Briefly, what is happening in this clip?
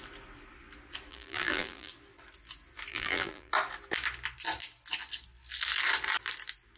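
Food-prep handling: a run of short rustles, rasps and clicks as seasonings are spooned and squeezed from a tube into a glass mixing bowl.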